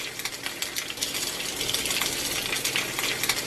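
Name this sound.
frying food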